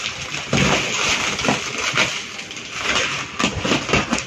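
Plastic wrapping and a taped cardboard parcel rustling and crinkling as they are handled, with a run of sharp crackles in the second half.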